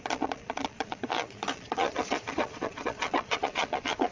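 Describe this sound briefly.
Pencil scrubbed quickly back and forth over paper laid on the chassis number stamped into a 2013 Mazda 2's floor panel, scraping in rapid strokes. This is a pencil rubbing being taken to copy the number.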